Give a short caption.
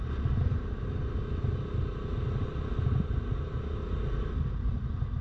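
Bajaj Pulsar RS200's single-cylinder engine running as the bike climbs, its pitch rising and falling with the throttle and gear changes, heard under heavy wind rush on the microphone.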